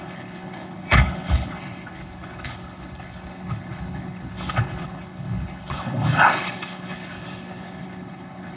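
Handling noise from a large telephoto lens in a neoprene cover being turned in the hands: one sharp knock about half a second in, a few lighter clicks, and a short rubbing rustle about two-thirds of the way through.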